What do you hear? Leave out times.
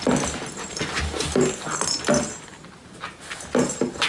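Kitten scrabbling and batting a ball inside a cardboard box: irregular knocks, thumps and scrapes on the cardboard, in quick clusters with short pauses between.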